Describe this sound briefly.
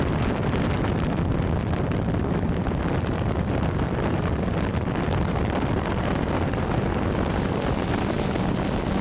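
Quadcopter drone's motors and propellers running steadily, picked up close by its own onboard camera, with wind buffeting the microphone.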